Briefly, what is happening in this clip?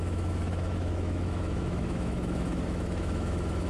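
Robinson R22 helicopter's engine and rotor running steadily, heard from inside the small cabin as an even, loud low drone.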